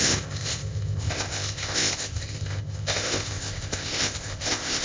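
Thin white packaging wrapper crinkling and crackling as it is handled and pulled open by hand, with a couple of short pauses about three seconds in, over a steady low hum.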